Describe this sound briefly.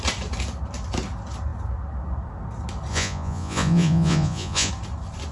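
A deck of cards being shuffled by hand: soft, irregular clicks and riffles of the cards.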